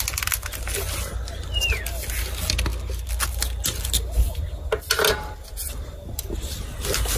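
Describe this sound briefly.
Gloved hands handling a car's plastic ECU wiring connector and loom: scattered sharp plastic clicks and knocks.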